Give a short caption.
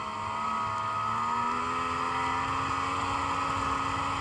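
Yamaha SXR 600 snowmobile's three-cylinder two-stroke engine running under throttle while riding.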